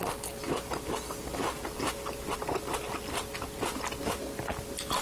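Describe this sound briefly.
Close-miked biting and chewing of large fresh black grapes: many quick, irregular crisp crunching clicks. A faint steady hum sits underneath.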